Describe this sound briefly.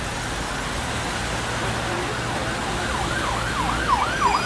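City street traffic noise, a steady rumble and hiss.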